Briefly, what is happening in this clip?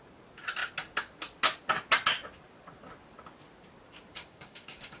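Small metal parts of a screw clamp and perforated steel strips clicking and clinking as they are handled and the bolts and nuts adjusted by hand. The clicks are scattered.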